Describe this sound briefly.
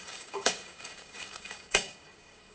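Dry red chillies being stirred with a metal spoon in a kadai on the stove.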